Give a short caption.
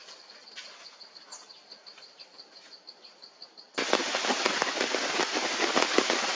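A steady high insect trill.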